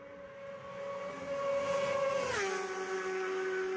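Racing motorcycle passing close at speed: the engine note grows louder as it approaches, then drops sharply in pitch as it goes by about two and a half seconds in.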